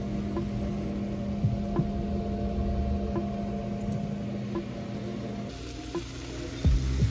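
Food sizzling steadily as it fries in a hot pan.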